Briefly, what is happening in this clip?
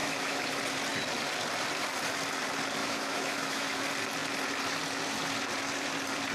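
Chicken pieces deep-frying in hot oil in a steel pan: a steady sizzle and bubbling, with a steady low hum underneath.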